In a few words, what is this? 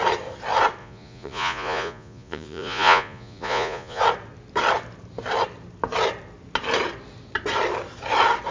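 spoon stirring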